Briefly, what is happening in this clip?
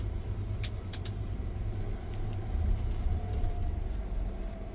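Inside a moving bus: a steady low engine and road rumble.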